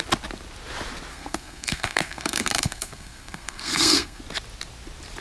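Plastic items in a first-aid pouch being handled: a run of sharp clicks and rattles as a clear plastic box is opened, then a short rustle about four seconds in.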